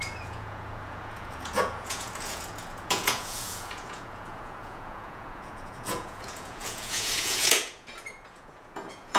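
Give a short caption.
Tape measure and pencil clicking and 2x4 lumber being handled.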